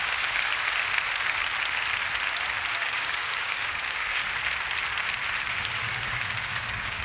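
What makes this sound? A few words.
applause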